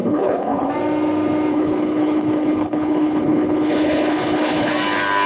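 A woodworking jointer (surface planer) is switched on: its motor whine rises over about a second and settles to a steady running hum. About three and a half seconds in, a square wooden block is fed over the spinning cutterhead, and the cutting adds a loud rushing hiss.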